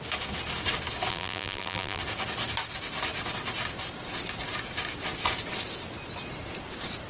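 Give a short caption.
Cotton swab scrubbing old grease that has hardened into a crust off a small tonearm part.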